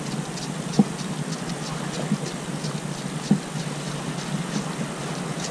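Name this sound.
water lapping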